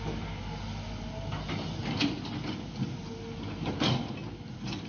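Kobelco long-reach excavator's diesel engine running steadily as the boom swings and the bucket comes down, with two sharp metallic clanks about two seconds apart.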